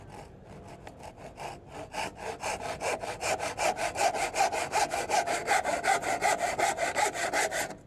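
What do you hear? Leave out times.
Hand back saw cutting through hardwood strip flooring with quick, even strokes, trimming overlapped strip ends by hand.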